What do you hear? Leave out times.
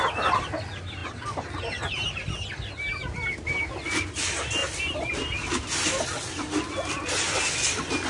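A flock of backyard chickens clucking, with many short, high peeping calls from young birds scattered throughout and occasional sharp clicks.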